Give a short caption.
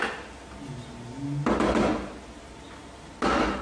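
Spatula scraping and knocking against a Thermomix's stainless steel mixing bowl while whipped egg white is pushed down the sides.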